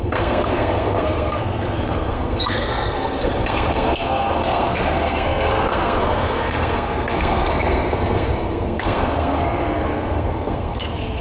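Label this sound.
badminton rally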